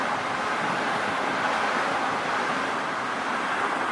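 Steady rushing noise of a metro train rolling past on its tracks, mixed with road traffic.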